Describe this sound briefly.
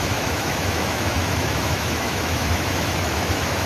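Shallow stream water rushing in small cascades over a low rock ledge: a steady, loud splashing that does not change.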